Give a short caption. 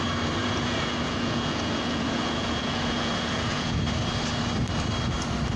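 Steady engine roar from fire engines running at the scene.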